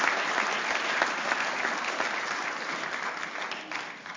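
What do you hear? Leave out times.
Audience applauding.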